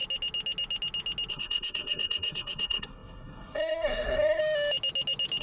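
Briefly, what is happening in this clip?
Fire dispatch tone-out.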